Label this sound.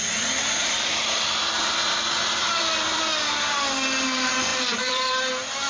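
router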